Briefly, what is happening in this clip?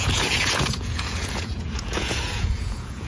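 Axial Capra RC rock crawler working over concrete blocks and rocks: its electric drivetrain whirring, and its Pitbull Rock Beast tires scraping and knocking on the stone.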